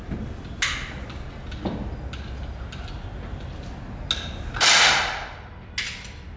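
Air pistol being loaded and handled: a few sharp mechanical clicks and knocks. A short, loud hissing burst comes a little past halfway.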